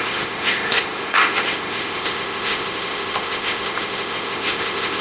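Near-quiet room tone with a few faint, sharp clicks, the clearest two about a second and a second in, and scattered tiny ticks near the end.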